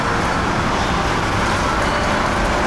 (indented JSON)
{
  "title": "Cianjhen District, Kaohsiung - Traffic Noise",
  "date": "2012-04-05 14:24:00",
  "description": "Traffic Noise+Department store audio, Sony PCM D50",
  "latitude": "22.61",
  "longitude": "120.30",
  "altitude": "3",
  "timezone": "Asia/Taipei"
}